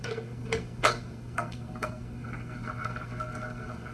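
Screwdriver driving a screw into the metal top cap of a barber-chair hydraulic pump: several light metallic clicks, the loudest about a second in, then a faint steady high tone through the second half as the screw turns.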